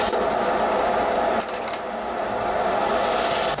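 Steady indoor room hum with a few light clicks about one and a half to two seconds in.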